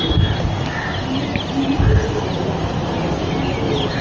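Chopped tomato and drumstick pieces tipped from a steel plate into curry in a pressure cooker, landing with two soft dull thumps about half a second and two seconds in. Small birds chirp faintly in the background.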